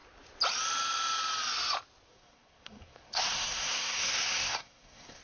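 Power drill boring into a rhododendron stem to make holes for herbicide injection, in two runs of about a second and a half each. Each run climbs in pitch as the motor spins up and drops away as it stops.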